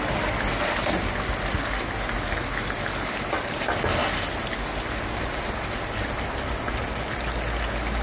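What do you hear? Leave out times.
Pan of potatoes and peppers in oil and tomato sizzling steadily.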